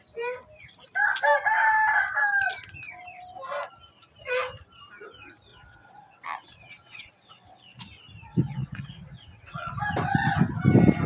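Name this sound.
rooster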